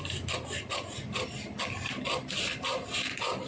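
Scissors cutting through a paper dress pattern: a run of short snips, two or three a second, with the paper rustling as it is cut.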